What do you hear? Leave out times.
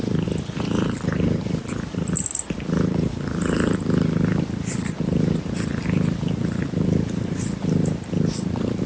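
Domestic cat purring, a low, even, pulsing purr, with a few brief breaks, while it is being stroked.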